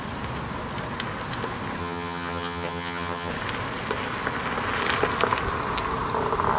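Onewheel electric board rolling over concrete toward the microphone. Its rolling hum grows louder over the last two seconds as it closes in, over a steady outdoor hiss with scattered faint ticks.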